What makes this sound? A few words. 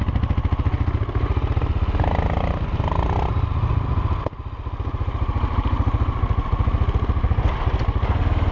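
motorcycle engine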